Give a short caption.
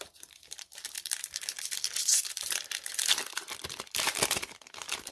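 Crinkly foil wrapper of a Pokémon booster pack being torn open by hand.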